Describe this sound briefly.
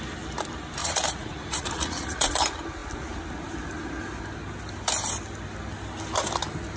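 Steel nail instruments clinking against one another: a handful of sharp metallic clinks at irregular moments, over a steady low background hum.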